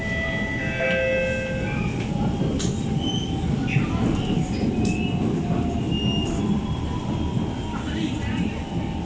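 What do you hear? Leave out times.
Siemens C651 metro train running and slowing into a station, heard from inside the car: wheel-on-rail rumble with whining tones from the traction equipment. It grows steadily quieter as the train comes to a stop at the platform.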